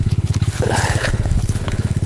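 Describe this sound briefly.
Boots crunching through dry grass and brush, with several sharp twig snaps. Under it, a dirt bike engine idles steadily.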